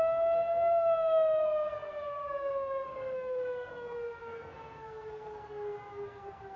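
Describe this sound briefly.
Fire department warning sirens sounding the alert for a structure fire call.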